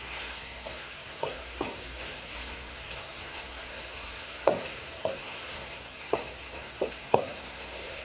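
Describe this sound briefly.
Star gooseberries simmering in a thickening sugar-and-chilli syrup in a non-stick frying pan, sizzling steadily as the syrup reduces. A wooden spoon stirs them, giving frequent sharp, irregular taps and scrapes against the pan.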